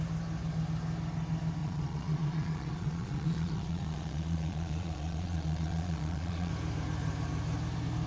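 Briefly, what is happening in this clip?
Chevy Silverado pickup's engine running steadily, an even low hum.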